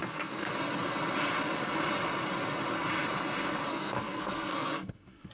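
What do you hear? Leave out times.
Handheld gas torch on a canister, lit with a few clicks.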